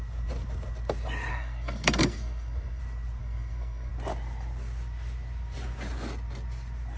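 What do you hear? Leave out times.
Scattered knocks, clicks and clatter of hands-on work in a van's floor area, over a steady low hum.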